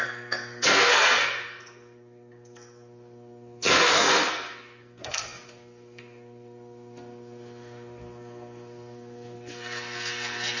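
Two short bursts from a pneumatic tool at the milling machine, about three seconds apart, each fading out within a second, typical of an air impact wrench snugging the drawbar on a freshly fitted edge finder. A steady electrical hum runs underneath.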